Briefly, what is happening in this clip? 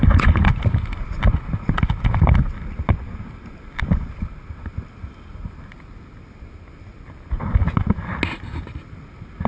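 Handling noise on an action camera: irregular sharp knocks and low rumbling bumps in two spells.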